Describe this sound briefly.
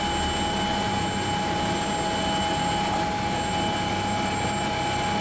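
Steady jet-turbine whine over a loud rushing noise on an airport apron, several high tones held level.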